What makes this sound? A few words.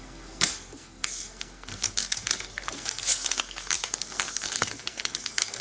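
packet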